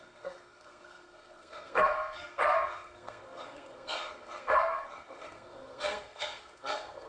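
Shetland sheepdog barking at a television: short, sharp single barks that begin about one and a half seconds in and come irregularly, roughly every half second to a second, until the end.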